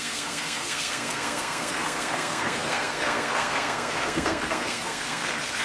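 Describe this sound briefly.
Variable-speed pet force dryer running, a loud steady rush of air from its hose blowing through a dog's coat.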